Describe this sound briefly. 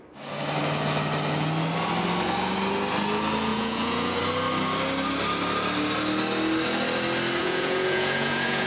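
HSV GTS's naturally aspirated 6.2-litre V8 making a full-throttle power run on a chassis dyno.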